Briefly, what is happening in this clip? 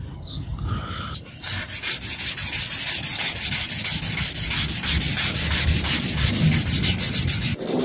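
Hand-sanding a spring-steel knife blade with a sanding block.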